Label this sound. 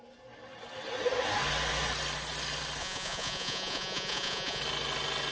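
angle grinder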